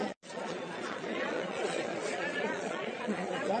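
Several people talking at once in an indistinct babble of overlapping voices. The sound cuts out completely for a split second just after the start, then the chatter goes on.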